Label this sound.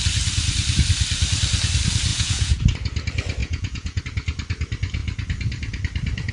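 sizzling food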